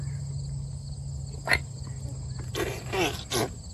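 Insects chirping steadily at a high pitch, with a short murmured voice sound about three seconds in.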